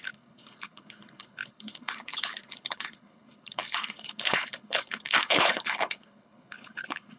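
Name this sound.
foil wrapper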